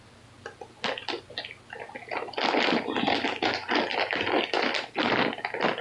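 Plastic ziplock bag crinkling and rustling in irregular crackles as it is handled and its zip seal is pulled open.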